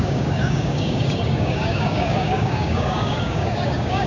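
Steady low rumble of city street traffic, mostly motorbike engines, with scattered voices of a crowd of onlookers over it.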